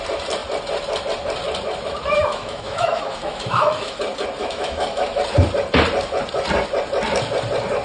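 Disney Christmas toy train running around its track, a steady rapid clicking, while a dog gives a few short whines. Two sharp knocks stand out about five and a half seconds in.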